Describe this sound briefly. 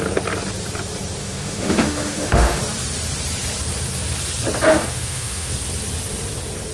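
Frozen fries scooped by gloved hands and rattling into a basket.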